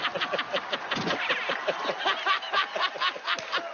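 Men laughing heartily, a fast unbroken run of 'ha-ha-ha' at about five laughs a second.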